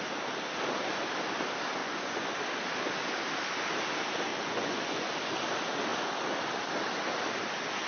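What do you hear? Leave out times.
Small waves breaking and washing up a sandy beach.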